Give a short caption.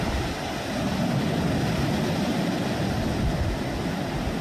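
Ocean surf breaking and washing up a sandy beach, swelling and easing with the waves.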